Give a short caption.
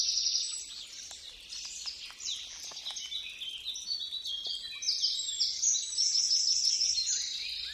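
Songbirds singing, several phrases overlapping, with rapid high trills and quick chirping notes.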